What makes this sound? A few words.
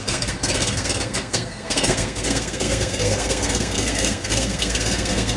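truck engine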